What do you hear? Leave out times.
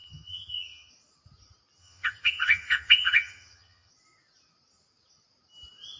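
Stripe-throated bulbul singing.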